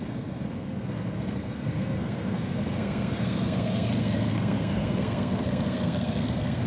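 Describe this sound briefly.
A long procession of large touring motorcycles riding past one after another, their engines giving a steady, loud, overlapping drone.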